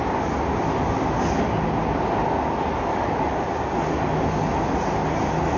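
An SMRT C151 metro train heard from inside the carriage while it runs between stations: a steady rumble of wheels on rail and the running gear, even throughout.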